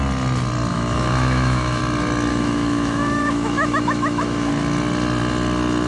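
Small engine of a motorised bumper boat running steadily under way, its pitch drifting slightly up and down. A few short high chirps come about three to four seconds in.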